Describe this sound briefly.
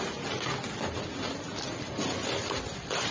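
Plastic packaging rustling and crackling in irregular bursts as a subwoofer is worked out of its box.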